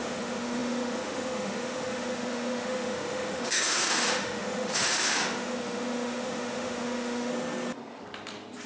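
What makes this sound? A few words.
grinder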